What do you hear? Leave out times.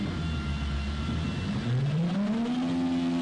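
Yamaha MT-09's three-cylinder engine.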